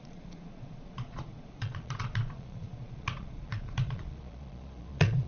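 Typing on a computer keyboard: irregular key clicks starting about a second in, coming in small clusters, with one louder keystroke near the end.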